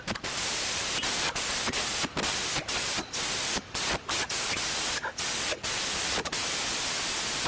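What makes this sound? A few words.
static noise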